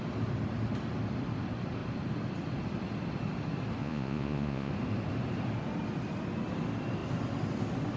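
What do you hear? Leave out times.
Seibu 40050-series electric train pulling away from a platform: a steady low rumble.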